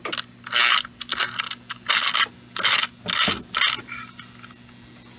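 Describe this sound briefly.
Lionel 249 locomotive's motor under power from test leads, giving a steady low hum with irregular clicks and short scratchy bursts as it tries to run but doesn't turn over properly. The owner puts it down to brushes that likely need cleaning.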